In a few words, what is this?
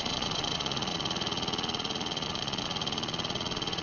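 model aircraft engine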